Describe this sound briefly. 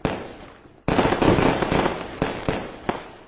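Fireworks display: a dense barrage of shells bursting, many bangs and crackles running close together. The sound cuts off abruptly several times and starts again.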